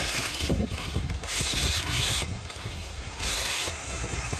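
Electric motor and drivetrain of an Axial SCX10 III Jeep Gladiator RC crawler whining in several short throttle bursts, the pitch rising and falling, while its tyres knock and scrabble over driftwood logs.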